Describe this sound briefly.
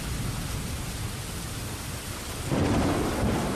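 Thunderstorm.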